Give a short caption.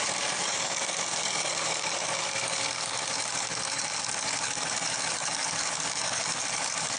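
Pathescope 200B 9.5mm film projector running, its motor and mechanism making a fast, even mechanical clatter. The oiling points have just been oiled and it is sounding smoother, though it still needs new grease.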